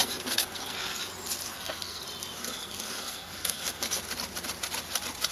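Hand-turned T-handle earth auger being twisted into wet, waterlogged soil, giving a run of irregular clicks and crackles as it cuts.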